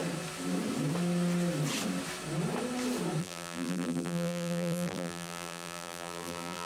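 RTI Vortex 4200 wide-format Memjet printer running a test print: its motors hum in tones that slide up and down again and again, with a sharp click about one and a half seconds in and another about four and a half seconds in.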